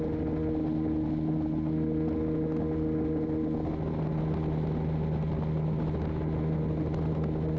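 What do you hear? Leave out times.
Outboard motor of a flats poling skiff running steadily at cruising speed, with a steady rush of wind and water over it.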